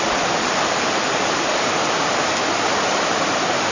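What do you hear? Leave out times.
A shallow, rocky river rushing steadily over stones.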